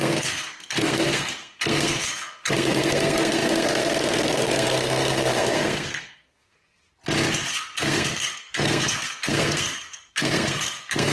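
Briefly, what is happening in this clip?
Old McCulloch chainsaw's two-stroke engine being pull-started on full choke.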